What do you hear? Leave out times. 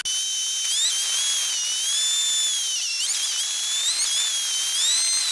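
Honda Grom MSX125's single-cylinder engine played back sped up, so it comes across as a high-pitched whine that wavers up and down over a hiss of wind and rain.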